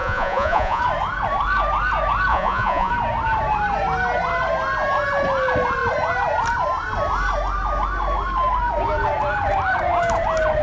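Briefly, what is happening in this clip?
Fire engine sirens running together.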